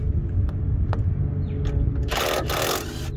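Cordless impact wrench hammering in one burst of just under a second, about two seconds in, on the bolts at a front brake caliper, with a few sharp metallic clicks around it.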